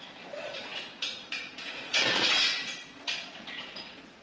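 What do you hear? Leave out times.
Irregular metallic clanks and rattles of lifting rigging and hardware being handled at an engine crane.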